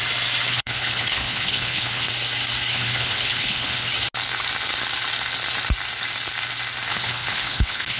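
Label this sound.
frying meat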